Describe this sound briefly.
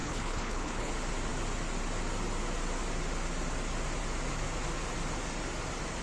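Large bus diesel engine idling: a steady low throbbing rumble under a loud even rushing noise.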